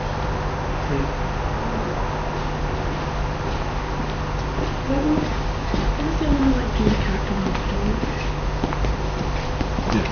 quiet interior station platform
atmos, atmosphere, field-recording, light-rail, metro, quiet, station, suburban, subway, train, train-station, travel, travelling, tube, underground